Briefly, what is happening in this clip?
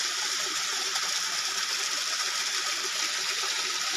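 Shallow rocky stream pouring over stones in a small cascade: a steady rush of water.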